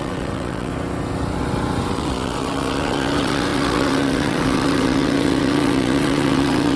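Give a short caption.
Harbor Freight Predator 212 single-cylinder engine in a Wheel Horse garden tractor, running steadily while the tractor is driven. Its sound swells and fades several times.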